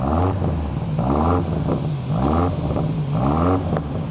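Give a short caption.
BMW X6 M60i's 4.4-litre twin-turbo V8 revved hard again and again through a custom stainless-steel valved exhaust, a quick run of about ten blips.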